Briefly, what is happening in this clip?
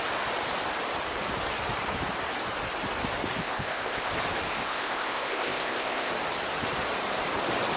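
Ocean surf washing ashore: a steady hiss of waves that swells and eases slowly, with a little wind rumble on the microphone.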